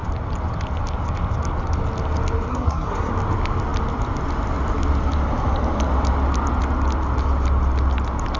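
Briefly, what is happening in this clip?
A cat eating wet food from a plastic bowl right beside the microphone: many quick, irregular wet chewing clicks over a steady low rumble.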